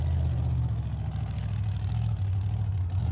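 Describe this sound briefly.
Monster truck's big engine running loud and low at a slow, steady pace, holding an even pitch while the truck rolls across the dirt arena.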